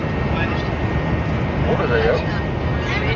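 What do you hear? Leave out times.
Steady low rumble of airliner cabin noise heard from a passenger seat, with faint voices over it.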